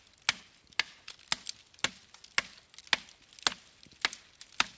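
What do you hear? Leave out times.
A Servco credit card axe blade zip-tied to a stick handle chopping into a thin sapling trunk.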